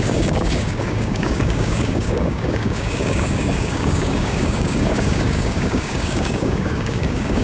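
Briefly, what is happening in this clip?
Steady, loud wind noise on the microphone over the tyre and trail noise of a Commencal Meta TR29 mountain bike riding dirt singletrack.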